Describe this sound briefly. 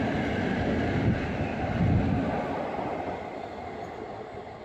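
PKP EU07 electric locomotive hauling a TLK passenger train of Intercity coaches past at speed: wheels rumbling on the rails.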